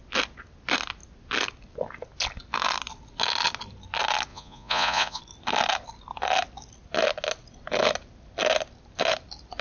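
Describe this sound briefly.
Close-miked chewing of a mouthful of flying fish roe (tobiko).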